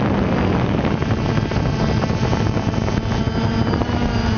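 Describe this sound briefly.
Drone's motors and propellers humming steadily in flight, with a rushing hiss of wind and airflow.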